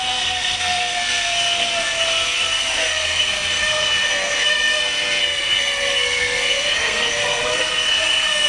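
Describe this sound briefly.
Electric ducted fans of a small VTOL flying-wing drone running at hover power: a steady jet-like whine whose pitch wavers up and down.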